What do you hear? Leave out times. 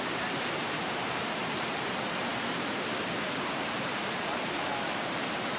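Floodwater rushing out past the concrete piers of a reservoir's spillway gates, a loud, steady churning rush of white water.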